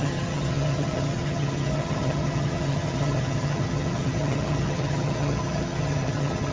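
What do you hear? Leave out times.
Helicopter engine and rotors heard from inside the cabin in steady flight: a loud, deep, unbroken drone with a few thin, steady whining tones above it.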